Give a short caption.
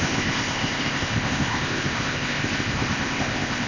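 Sawmill band saw running steadily as timber is fed through it, an even, unchanging machine drone with a faint steady whine.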